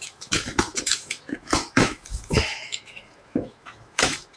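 Box cutter slicing the packing tape on a cardboard carton: a run of sharp clicks and cardboard crackles, with a short scraping slice about two and a half seconds in.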